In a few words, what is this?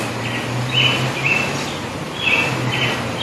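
bird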